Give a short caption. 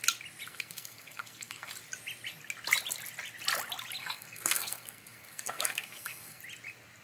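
Five-day-old ducklings peeping in many short, scattered calls while they paddle and splash in shallow water.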